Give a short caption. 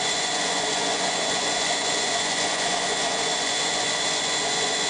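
Electric stand mixer switched on.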